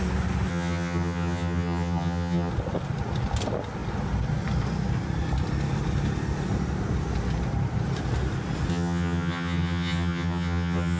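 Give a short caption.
Engine running and road noise heard from the open rear of a moving songthaew pickup-truck taxi, with a few sharp clicks and knocks.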